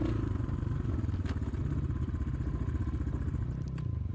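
Enduro motorcycle engine running steadily as the bike is ridden, its note easing off and picking up slightly, with a few light clicks. The new bike is being ridden gently while it is run in.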